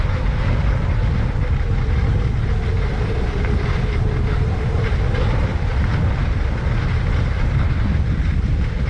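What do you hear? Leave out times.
Skis running over snow with wind buffeting a helmet-mounted GoPro's microphone: a steady low rumble and hiss.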